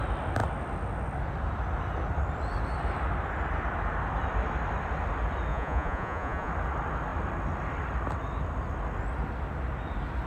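Early-morning farmland ambience: a steady low rumble and hiss of open air, with a few faint high chirps and one small click about half a second in.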